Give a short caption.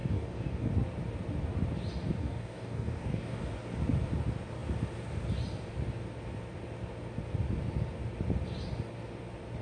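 Steady machine hum, of the kind a fan or air conditioning makes, under irregular low rumbling noise.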